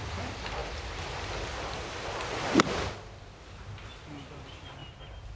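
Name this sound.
golf shot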